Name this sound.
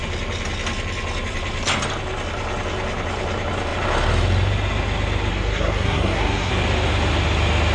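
tractor engine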